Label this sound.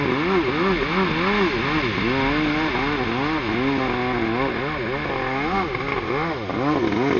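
jet ski engine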